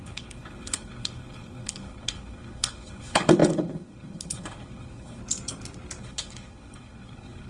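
Scattered light clicks and taps of tool and fingers on a small plastic keystone jack as network cable wires are punched down into its slots with a Klein punchdown screwdriver, with one louder handling bump about three seconds in.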